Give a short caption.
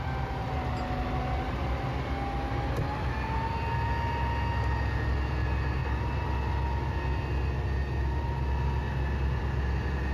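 Crane truck's diesel engine running steadily under load.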